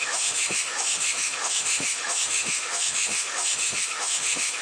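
Volkswagen 1.9 TDI (AVB) four-cylinder turbo diesel cranking over without starting during a compression test, a loud hiss with a rhythmic chugging of compression strokes. The third cylinder is building to 25 kg/cm² on the gauge.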